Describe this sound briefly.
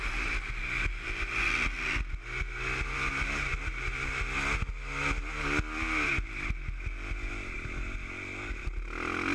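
2019 KTM 450 SX-F single-cylinder four-stroke motocross engine revving hard and dropping back again and again as the bike is ridden around the track, heard close up from a camera mounted on the bike.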